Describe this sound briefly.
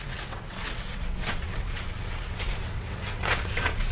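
Paper banknotes rustling and crackling as a wad is counted by hand, a steady run of quick flicks as each note is peeled off.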